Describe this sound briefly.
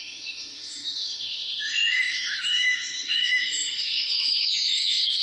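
Songbirds singing.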